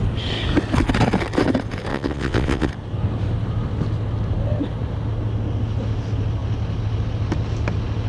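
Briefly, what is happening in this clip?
2019 Duramax L5P 6.6-litre V8 turbo-diesel idling with a steady low drone.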